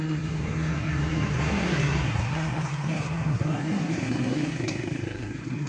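A motor vehicle engine passing close by, its noise swelling to a peak about one and a half seconds in and then slowly fading, with the engine pitch rising and falling in the second half.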